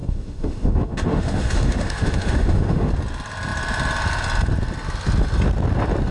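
Wind buffeting the microphone, with the buggy's Suzuki RF600 inline-four motorcycle engine running underneath. The engine note comes through most clearly in the middle, then fades back under the wind.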